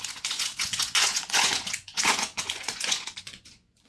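The foil wrapper of an Upper Deck Series 2 hockey card pack being torn open and crumpled by hand. It makes a run of loud crackling rustles with several sharper crinkles, then stops shortly before the end.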